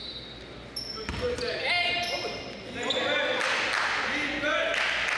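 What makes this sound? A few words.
whistle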